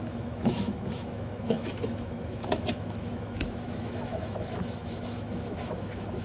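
A cleaning pad rubbed across a metal nail-stamping plate to wipe off red polish, with a few short scrapes and taps spread over the first few seconds.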